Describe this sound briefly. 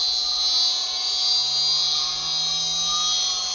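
A 2.2 kW water-cooled CNC spindle running under its VFD, a steady high whine made of several high tones.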